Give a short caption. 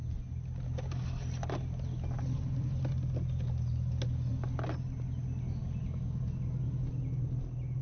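Pickup truck engine running with a steady low drone, a few light knocks and rattles over it.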